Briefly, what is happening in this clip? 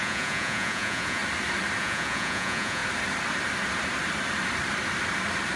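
Air flow bench running flat out, a loud steady rush of air as its motors pull about 225 cfm through the ported exhaust port of a Ford Barra six-cylinder head.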